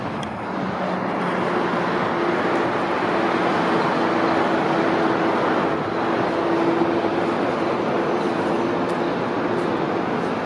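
Steady road-traffic noise around a Tatra T4R tram standing at its stop, with a steady low hum through the middle that stops near the end.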